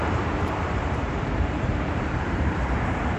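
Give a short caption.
Steady roar of freeway traffic mixed with jet aircraft engine noise.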